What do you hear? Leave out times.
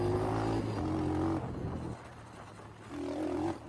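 Syx Moto 125cc pit bike's single-cylinder four-stroke engine being ridden, its pitch rising and falling with the throttle.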